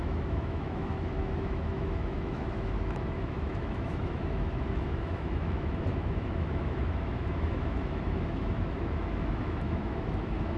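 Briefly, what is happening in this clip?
A river tour boat's engine running with a steady drone.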